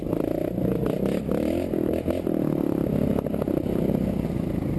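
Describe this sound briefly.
Trial motorcycle engine running at low revs, heard up close from on board, the revs rising and falling continually as the bike picks its way up a rocky trail. Clatter and knocks from the bike working over the rocks run through it.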